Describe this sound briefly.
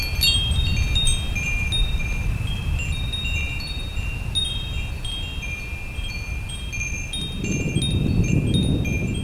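Wind chimes tinkling in many short, irregular ringing notes over a low rumble.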